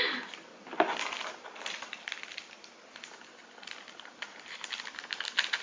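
Fingers picking and tearing apart a slice of deep-dish pizza with a burnt crust, giving a run of fine crackles and small clicks from about one and a half seconds in.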